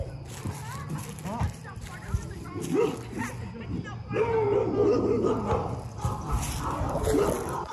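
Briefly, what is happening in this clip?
Dogs whining and barking now and then.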